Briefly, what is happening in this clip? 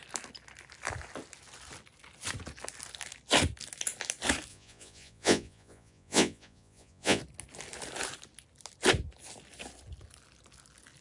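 Hands squeezing, folding and pressing a large, soft clay slime, which gives irregular sharp pops and crackles amid soft squishing.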